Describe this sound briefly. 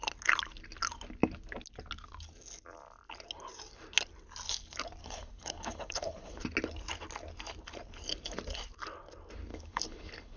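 Close-miked eating sounds: biting into and chewing syrup-soaked yakgwa honey cookies, with a dense run of sticky, crunchy mouth clicks.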